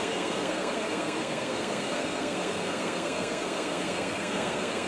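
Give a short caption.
Steady jet noise from F-35 Lightning II fighters, each with a single Pratt & Whitney F135 afterburning turbofan, flying overhead.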